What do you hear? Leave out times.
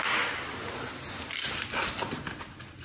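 Plastic ski boots being pulled on and buckled: irregular clicks of the buckles and the rubbing and swishing of the stiff boot shell and winter clothing.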